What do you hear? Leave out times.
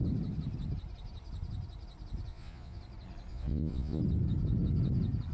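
A steady high whine, typical of a radio-controlled model aircraft's small electric motor running in flight, with repeated gusts of wind buffeting the microphone.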